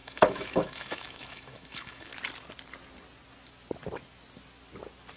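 Close-miked eating sounds: scattered mouth clicks and smacks of chewing, with a sip and swallow from a cup about three and a half seconds in.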